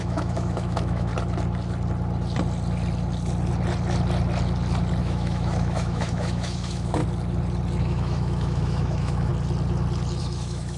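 Water splashing and sloshing as a plastic basket of cut fish pieces is dipped and shaken in seawater to rinse them, with scattered knocks, over the steady low hum of the fishing boat's engine.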